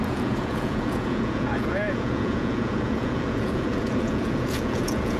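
Steady running noise of a car heard from inside its cabin, with a sharp knock right at the start and a brief voice about one and a half seconds in.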